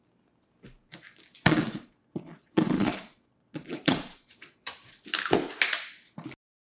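A safety box cutter cuts through packing tape and cardboard on a shipping box in a series of short cutting and tearing strokes, with thunks as the box is handled. The sound cuts off abruptly about six and a half seconds in.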